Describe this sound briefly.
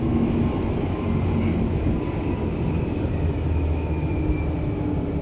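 BVG class H U-Bahn train running into a station and slowing, heard from inside the car: steady rumble of wheels on rail with an electric motor whine that falls steadily in pitch as the train brakes.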